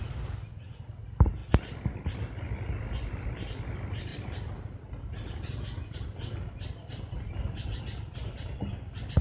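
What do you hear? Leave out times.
Sooty-headed bulbuls calling in the canopy: many short, high chirps throughout, over a steady low rumble. A few sharp knocks cut through.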